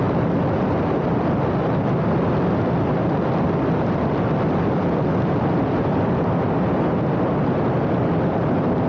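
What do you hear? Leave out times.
Radical race car driving at speed, heard on board: a loud, steady rush of engine, wind and road noise, with the engine note holding nearly the same pitch throughout.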